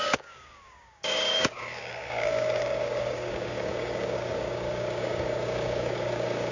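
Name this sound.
blender motor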